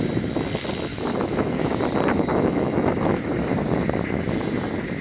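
Radio-controlled model helicopter flying low: a loud rush of rotor and motor noise under a thin, steady high whine. It grows louder about one and a half seconds in and eases off near the end.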